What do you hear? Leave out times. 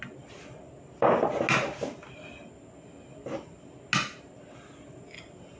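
Metal cutlery clinking and scraping against a ceramic bowl and plate as cooked rice is scooped out and served. The clinks and knocks come irregularly.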